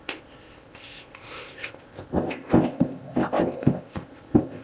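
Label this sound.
cardboard box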